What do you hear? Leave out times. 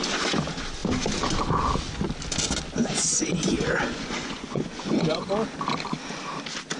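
Rustling and scattered clicks and knocks from gloved hands working at an ATV wheel and hub, with muffled voices now and then.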